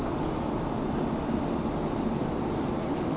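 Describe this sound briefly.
Steady cabin roar inside an Airbus A340-300 airliner in descent, the airflow and CFM56 engine noise heard from a seat beside the wing.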